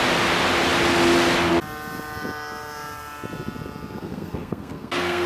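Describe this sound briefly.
Onboard-camera audio of the FMS P-51 model plane in flight: a loud rush of air over the microphone with a steady drone from its electric motor and propeller.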